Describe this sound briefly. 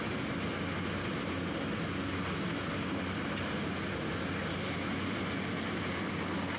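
Sumitomo hydraulic crawler excavator's diesel engine running steadily under working load.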